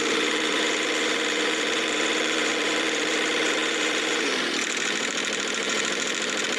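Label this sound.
toy tractor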